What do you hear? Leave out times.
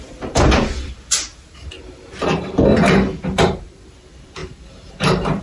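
Pliers knocking and scraping on a metal shower head as it is worked loose from the shower arm: a run of irregular short clanks and rasps.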